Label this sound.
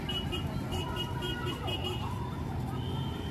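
street traffic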